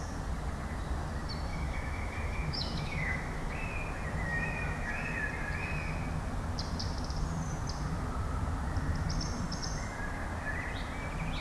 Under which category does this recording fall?
Soundscapes > Nature